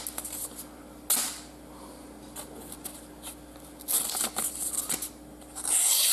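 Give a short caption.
A Ganzo Firebird FH41-CF folding knife's D2 steel blade slicing through paper.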